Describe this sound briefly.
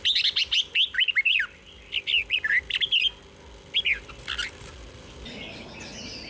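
Red-whiskered bulbul singing in short bursts of quick, bubbling whistled notes that sweep up and down, five phrases with short pauses between them.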